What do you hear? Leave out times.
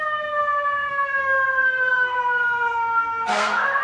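Fire truck siren wailing.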